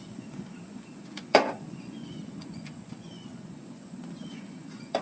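Knocks from hands and tools working in the engine bay of a 1971 VW bus: one sharp knock about a second in, then a quick cluster of two or three knocks near the end.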